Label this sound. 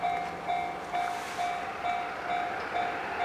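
crossing bell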